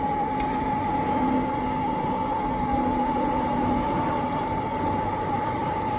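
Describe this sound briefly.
Two gas blow lamps burning steadily under a spade blade, with a constant whistling tone over their roar, as sausages sizzle in hot oil on the metal. A few light taps are heard along the way.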